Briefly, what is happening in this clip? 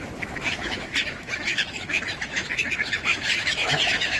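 A flock of feral pigeons and gulls mobbing for food, the gulls squawking without a break over the flutter and clatter of many wingbeats.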